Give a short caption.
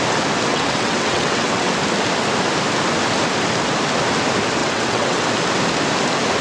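Steady rush of flowing water: a creek running over rocks, with hot spring runoff spilling off a rock face into it.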